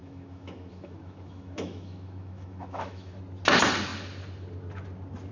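Pneumatic pin nailer fastening MDF panels: a few light clicks, then about three and a half seconds in one loud sharp shot with a rush of air that dies away over about a second.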